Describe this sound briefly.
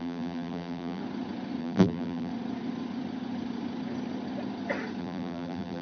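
Steady low mechanical hum, like an engine running at idle.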